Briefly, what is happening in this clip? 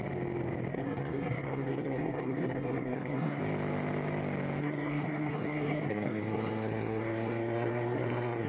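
Dirt-track stock car's engine running hard, heard from inside the cockpit.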